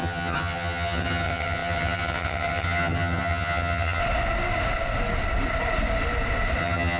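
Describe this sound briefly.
Commuter train running at steady speed, heard from inside the car: a constant low rumble under a steady whine held on several pitches.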